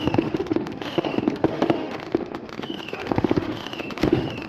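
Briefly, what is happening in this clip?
Fireworks going off close by: a dense, continuous run of crackles and bangs. Short high falling whistles repeat throughout.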